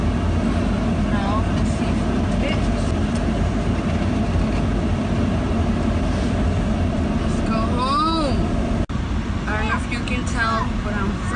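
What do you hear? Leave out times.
A truck's engine idles with a steady low rumble, heard from inside the cab, and voices come and go over it.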